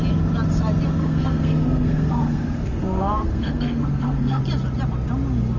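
Car engine and road noise heard from inside the cabin of a moving vehicle. The engine's steady hum steps down in pitch about two and a half seconds in.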